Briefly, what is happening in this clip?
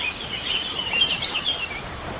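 Small birds chirping: a short high note repeated every so often.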